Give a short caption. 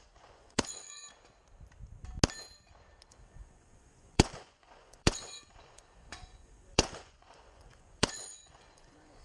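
Semi-automatic pistol firing a long string of shots at steel targets.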